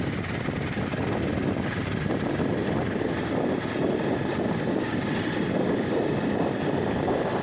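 Motorcycle being ridden along a dirt hill road, its engine and tyres blended with wind rushing over the microphone in a steady, loud noise with no clear engine note.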